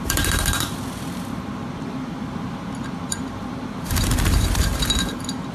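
White-bellied caique's beak rattling rapidly against a drinking glass as it dips into the water, in two bursts of fast clinks with a glassy ring: a short one near the start and a longer one about four seconds in.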